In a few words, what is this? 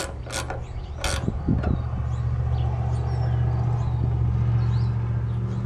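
ratchet wrench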